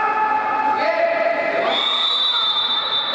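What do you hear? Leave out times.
Indoor basketball game: the ball bouncing on the court amid players' and spectators' shouting, echoing in a large gymnasium.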